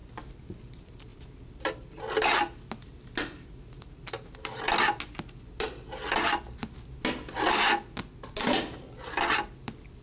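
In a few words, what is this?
skateboard bearings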